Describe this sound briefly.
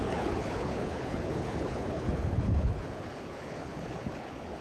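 Sea surf washing onto a shallow sandy beach, a steady hiss of water.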